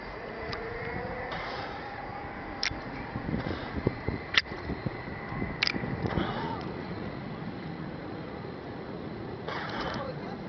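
Sea water sloshing and lapping around a camera held at the surface by a swimmer, with a few sharp clicks in the middle.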